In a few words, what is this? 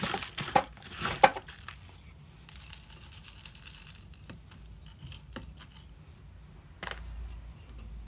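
potting soil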